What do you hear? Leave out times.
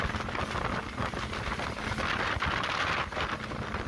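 Twin outboard motors running at speed, a steady low drone under the rush of wake water and wind buffeting the microphone.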